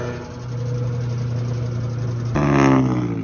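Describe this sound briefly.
Daihatsu Charade's three-cylinder engine running through a straight-pipe stainless steel exhaust.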